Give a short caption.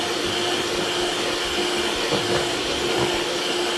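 Electric hand mixer whirring up to speed and running steadily, its twin beaters whipping egg whites into meringue in a stainless steel bowl.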